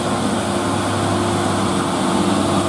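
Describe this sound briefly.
Diesel truck engine labouring up a steep climb with a steady low drone, as a Hino container truck pulls past.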